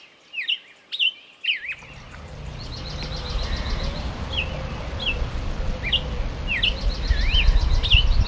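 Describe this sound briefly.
Songbirds singing continuously, with many quick rising and falling chirps and repeated trills.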